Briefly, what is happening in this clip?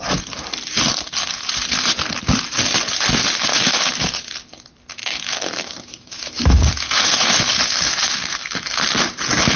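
Plastic packaging being torn open and crinkled by hand, in rustling spells with short pauses between them, with a few dull knocks along the way.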